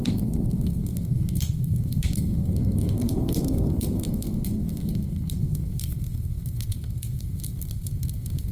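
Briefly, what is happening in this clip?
Wood fire crackling in a fireplace, with irregular sharp pops and snaps, over the low rumble of blizzard wind that swells and eases a few times.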